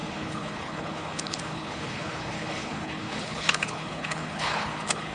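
Steady background hum of workshop machinery or ventilation, with a few faint short clicks and rustles from hands handling packing tape.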